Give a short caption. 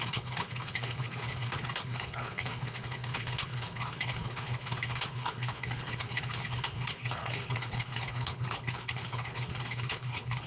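Dense, irregular clicks and light rubbing from a rough black stone being handled and turned in cotton-gloved fingers close to the microphone, over a steady low hum.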